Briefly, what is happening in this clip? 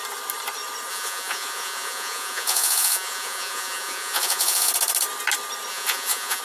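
Wood chisel paring and scraping cherry at a joint: short, irregular cutting strokes.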